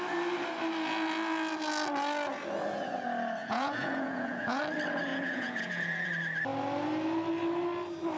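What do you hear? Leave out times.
Nissan 350Z drift car's engine revving hard and held high, with tyres screeching as it slides. The revs fall away and climb back several times as the throttle is lifted and reapplied.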